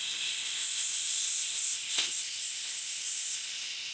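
Steady high-voltage hiss and a constant high-pitched whine from a powered CRT TV chassis, its EHT cap off the picture tube and discharging. The EHT is running too high. One short click about two seconds in.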